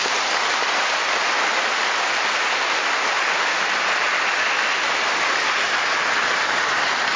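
Congregation applauding steadily, a dense unbroken clapping.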